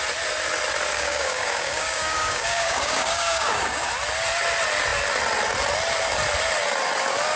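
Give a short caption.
Cordless 20-volt electric chainsaw with a 12-inch bar cutting through a thick log, about 10 inches across. The motor's whine dips and recovers over and over as the chain works through the wood.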